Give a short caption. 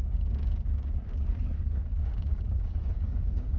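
Gale-force wind buffeting the microphone without a break, a deep flickering rush, over the hiss of rough sea and the ship's churning wake.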